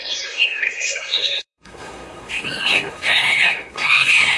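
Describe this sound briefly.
A run of animal sounds.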